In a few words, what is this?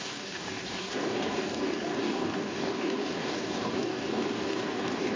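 frying oil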